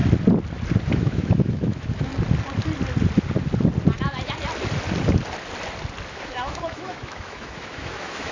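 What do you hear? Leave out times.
Wind buffeting the microphone over the sound of the sea lapping around the rocks, in uneven gusts.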